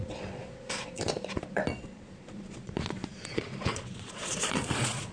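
Handling noise from fingers touching and rubbing the recording phone close to its microphone: scattered taps, scrapes and crackles, with two sharper knocks near the end.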